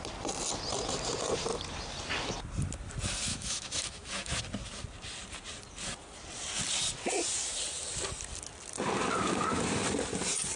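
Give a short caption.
A knife cutting and scraping through packing tape on a polystyrene box, with a run of sharp clicks and scratches.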